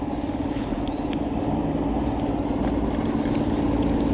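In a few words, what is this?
engine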